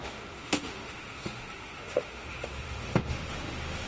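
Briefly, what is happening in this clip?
Butcher's cleaver chopping goat meat on a round wooden chopping block: about ten sharp chops at uneven intervals, over a steady background noise.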